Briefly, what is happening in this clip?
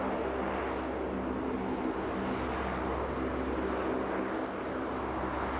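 C-130H Hercules taxiing on its four Allison T56 turboprop engines: a loud, steady propeller drone with several held tones over a low rumble.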